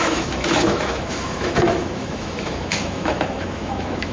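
Cardboard shoe box tray slid out of its sleeve with a papery scrape, then a sharp knock about one and a half seconds in. A few light clicks and taps follow as the contents are handled.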